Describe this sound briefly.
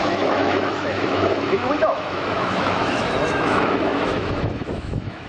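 Formation of Pilatus PC-7 turboprop trainers flying past with a helicopter.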